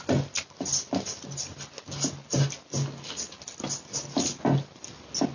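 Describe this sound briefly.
A person eating with mouth sounds close to the microphone.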